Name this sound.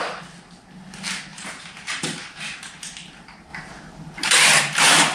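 drill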